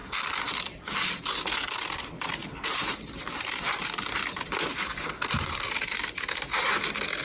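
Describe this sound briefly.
Scissors cutting through two layers of folded paper, a faint, irregular run of snips with the rustle of the paper being turned.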